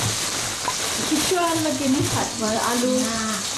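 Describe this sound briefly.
Sliced onions sizzling as they fry in oil in a steel pot, a steady hiss, with a metal spoon stirring them. Several sharp knocks and clatters stand out over it.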